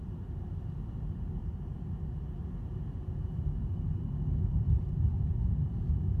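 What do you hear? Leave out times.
Steady low rumble of a car's road and engine noise heard inside the cabin while driving slowly.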